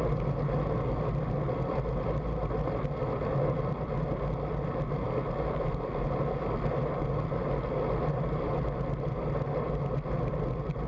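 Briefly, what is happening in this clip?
Steady, loud wind rumble on a bike-mounted action camera's microphone while riding a road bike at speed, mixed with road and tyre noise.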